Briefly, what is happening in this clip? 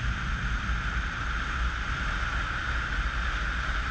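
Steady wind rush buffeting the microphone of a camera on a motorcycle cruising at highway speed, with the bike's running drone underneath.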